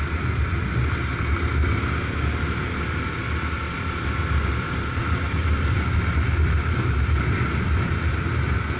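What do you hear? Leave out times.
Dual-sport motorcycle riding at road speed, heard from the rider's position.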